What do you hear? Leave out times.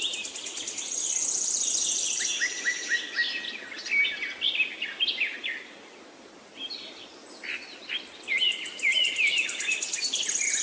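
Several birds singing and calling.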